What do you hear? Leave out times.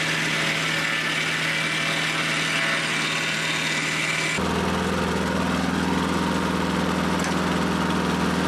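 A portable Mobile Dimension sawmill's engine running steadily while its circular saw blades cut a cedar log into boards.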